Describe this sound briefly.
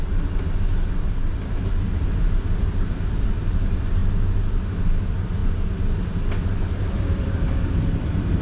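A London bus riding along, heard from inside: a steady low engine and road rumble, with a few faint clicks and rattles.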